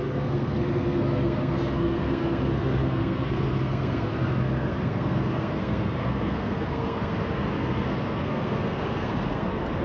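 Steady drone of a distant engine, with a low hum that eases off about halfway through.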